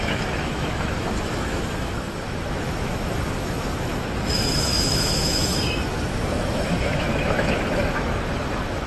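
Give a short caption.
Scuba regulator breathing heard underwater.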